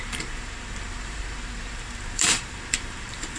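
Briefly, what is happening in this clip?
Boiled crab's shell cracking as a leg is twisted and pulled off the body by hand.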